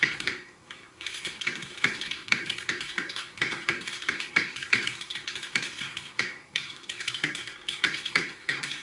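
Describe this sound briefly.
Two mechanical keyboards typed on at the same time, one hand on each: a fast, dense run of key clacks. The runs break off briefly now and then.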